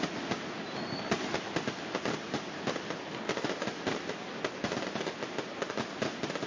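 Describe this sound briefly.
A loud, unbroken barrage of firecrackers and fireworks going off together: a dense crackle of rapid pops with sharper bangs scattered all through it and no pause.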